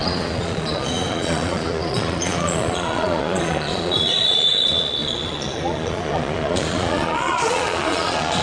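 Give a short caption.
A basketball being dribbled on a hardwood gym floor, with indistinct voices of players and onlookers calling out in a large echoing gym.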